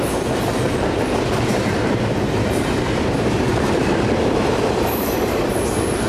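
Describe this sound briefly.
Double-stack container well cars rolling past close by, a steady rumble and clatter of steel wheels on rail.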